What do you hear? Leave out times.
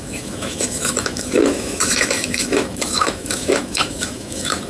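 A person biting and chewing a lump of dry clay: irregular sharp crunches, a few of them much louder bites.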